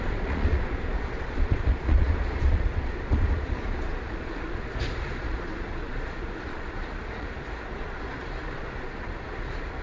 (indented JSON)
{
  "title": "Ln., Sec., Zhongyang N. Rd., Beitou Dist - Typhoon",
  "date": "2013-07-13 04:07:00",
  "description": "Strong wind hit the windows, Sony PCM D50 + Soundman OKM II",
  "latitude": "25.14",
  "longitude": "121.49",
  "altitude": "23",
  "timezone": "Asia/Taipei"
}